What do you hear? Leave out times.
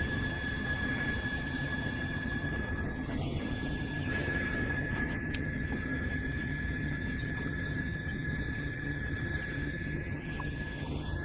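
A steady high-pitched whine over a low hum.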